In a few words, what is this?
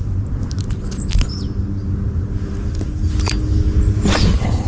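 boat knocks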